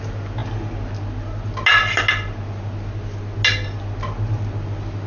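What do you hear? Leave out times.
A steel ladle scooping chicken curry out of a pot and into a ceramic serving dish, with scattered scrapes and knocks.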